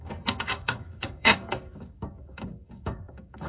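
Metal connecting rod of an industrial sewing-machine table's foot pedal clicking and tapping against the plastic pedal as it is worked into the pedal's hole: an irregular run of sharp clicks, the loudest about one and a half seconds in.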